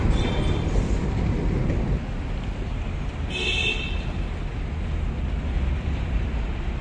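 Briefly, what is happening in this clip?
Heavy diesel traffic.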